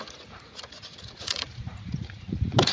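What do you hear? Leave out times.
Water splashing and dripping as a small wire fish net scoops a betta out of a plastic tub, with scattered sharp clicks and knocks of handling against plastic.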